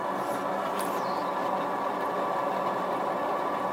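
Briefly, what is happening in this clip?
Small carving gouge paring into a wooden gunstock by hand: faint short scraping cuts over a steady background hum.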